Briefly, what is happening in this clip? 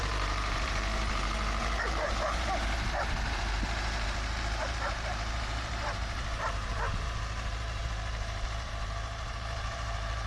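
Farm tractor engine running steadily under load as it pulls a mounted plough through the soil, growing fainter as it moves away.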